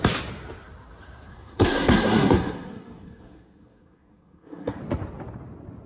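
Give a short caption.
Homemade fireworks exploding.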